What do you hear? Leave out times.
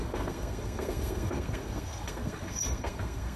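Riding aboard a moving passenger train: a steady low rumble with wheels clicking over rail joints and a few short, high wheel squeals.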